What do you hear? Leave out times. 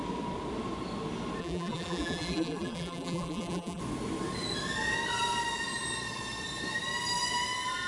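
MBTA Red Line subway train pulling into an underground station and braking to a stop.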